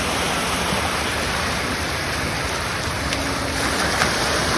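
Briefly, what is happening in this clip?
Small lake waves washing onto a pebble shore in a steady surf.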